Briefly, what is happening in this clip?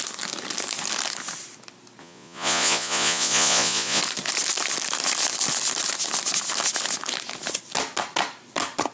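Paper and plastic packaging crinkling and rustling, as for a cocoa packet being emptied and a plastic bag being opened.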